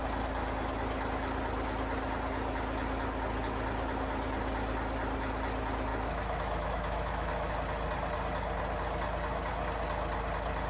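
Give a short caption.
Yanmar 6KX-ET turbocharged marine diesel, rated 580 hp, idling steadily, heard up close inside the boat's engine room.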